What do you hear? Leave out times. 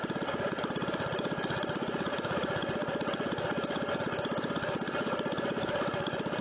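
Small air-cooled single-cylinder gasoline pump-boat engine running steadily, on its own on the ground. The owner takes its steady running as an improvement in an engine that would not start without the choke.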